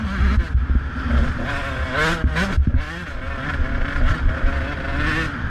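Off-road motorcycle engine revving up and down under throttle and gear changes, with wind rush on the microphone and several sharp knocks as the bike goes over the bumpy dirt track.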